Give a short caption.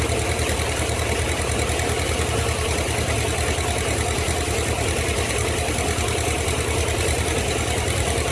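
Vintage John Deere two-cylinder tractor and the red pull-type combine it draws, engine and threshing machinery running steadily while cutting wheat.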